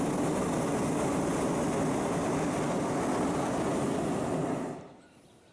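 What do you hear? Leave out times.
Hot-air balloon's propane burner firing overhead.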